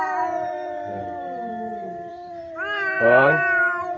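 Two cats, a ginger and a white colorpoint, yowling at each other in an aggressive standoff: long, drawn-out, wavering cries that slowly fall in pitch, with a fresh yowl rising about three seconds in.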